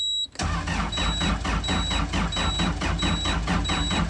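Cat 277B track loader's diesel engine cranking on the starter in freezing cold without glow plugs: a fast, even chugging of compressions that starts about half a second in, after one long beep as the key is turned. The cab's warning alarm keeps beeping about once every 0.7 seconds while it cranks.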